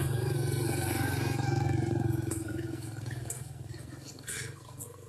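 A small motorbike engine runs loud and close, then fades over the first few seconds as it pulls away. Scattered clicks and scrapes follow.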